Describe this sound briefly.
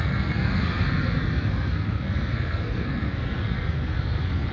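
Twin-engine jet airliner's turbofan engines at take-off power.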